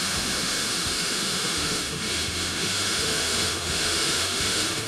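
Electric blender running steadily, blending avocado shake: a constant motor hum under a whirring hiss. It cuts off abruptly at the very end.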